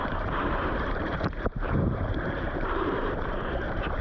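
Water splashing and rushing around the nose of a surfboard as it is paddled through choppy sea, picked up close by a board-mounted camera, with water and wind buffeting the microphone.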